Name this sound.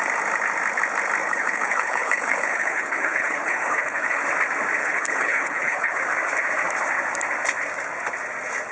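truck engine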